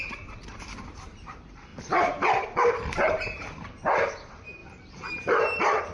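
Golden retriever barking, about ten short barks in quick runs starting about two seconds in.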